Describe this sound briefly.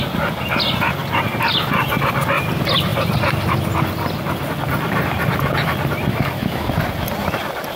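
Thoroughbred filly cantering under a rider on sand: a steady run of hoofbeats.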